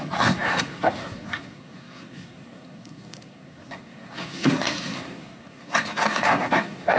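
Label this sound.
knife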